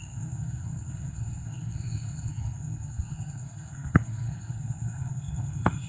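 Crickets trilling steadily at a high pitch over a low rumble, with two sharp clicks about four and six seconds in.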